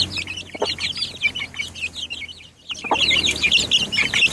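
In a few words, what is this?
chickens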